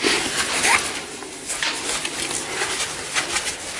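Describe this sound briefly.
V-belt being worked by gloved hands onto a multi-groove lathe pulley: rubber scraping and rubbing against the metal pulley.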